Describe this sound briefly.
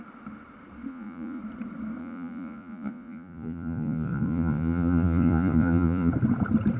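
Air bubbling out of a Mark V hardhat diving helmet's exhaust, heard underwater as a dense bubbling rumble.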